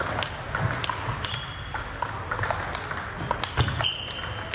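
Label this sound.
table tennis ball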